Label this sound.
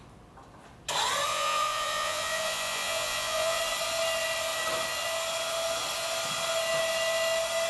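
panel lift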